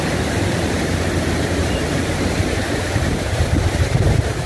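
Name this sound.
engine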